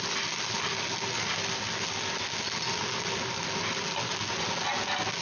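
Wheat adai dosa sizzling steadily in oil on a hot dosa tawa. A spatula makes a few faint ticks at the start, about two and a half seconds in and near the end.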